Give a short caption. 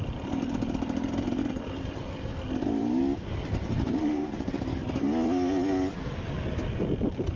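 KTM 250 dirt bike engine being ridden hard, its pitch climbing in several runs and dropping back between them as the throttle is opened and closed, over a constant rough noise.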